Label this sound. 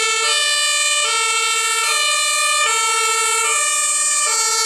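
siren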